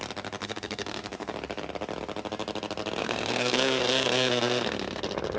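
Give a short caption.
A nitro-burning Top Fuel drag motorcycle engine revving hard and pulling away, rising in pitch.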